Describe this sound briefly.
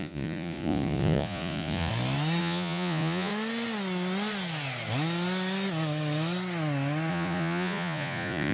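Stihl MS 361 two-stroke chainsaw cutting through wood at high revs.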